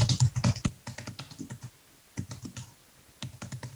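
Typing on a computer keyboard: a quick, dense run of keystrokes in the first second, then a few shorter runs of lighter taps.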